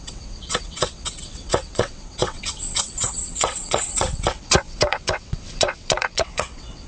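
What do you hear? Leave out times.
Machete blade knocking on bamboo against a wooden log.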